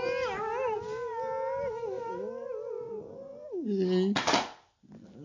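A long, high, wavering howl held for about three and a half seconds, then a short low call. A brief burst of hiss follows about four and a half seconds in.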